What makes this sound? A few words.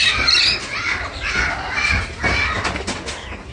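bird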